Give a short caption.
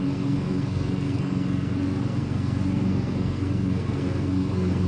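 Lawn mower engine running steadily at an even pitch, with no change in speed or load.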